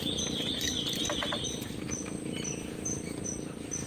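Spinning reel being cranked while playing a hooked mangrove jack, over a steady low rushing noise. A few quick clicks come about one and a half seconds in, and a high chirp repeats evenly, about two to three times a second.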